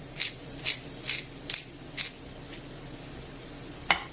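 Ground black pepper shaken from a small spice jar over a frying pan: a rhythmic rattling hiss, about two shakes a second, tailing off after about three seconds. One sharp click comes near the end.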